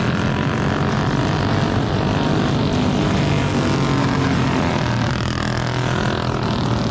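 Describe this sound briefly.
Single-cylinder flathead racing kart engine running hard on a dirt oval, heard onboard.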